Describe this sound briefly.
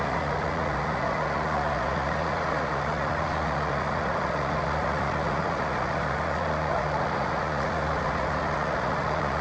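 Class 158 diesel multiple unit standing at the platform, its underfloor diesel engines idling with a steady low hum.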